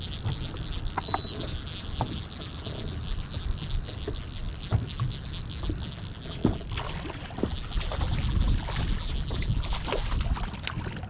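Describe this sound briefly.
Water lapping against a fishing boat's hull, with small scattered knocks and ticks.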